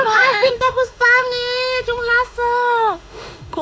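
A young woman's high-pitched voice in long, drawn-out wordless cries and whines, several notes falling away at the end, in disgust at a foul-tasting jelly bean.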